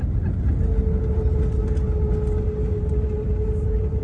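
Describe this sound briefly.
Airbus A321 cabin noise while the jet rolls on the ground after landing: a loud, steady low rumble from the engines and the wheels on the pavement.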